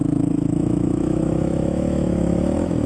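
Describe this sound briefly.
Dirt bike engine running under way.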